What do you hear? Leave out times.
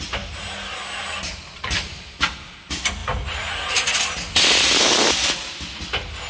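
Pneumatic wire-bending machine cycling.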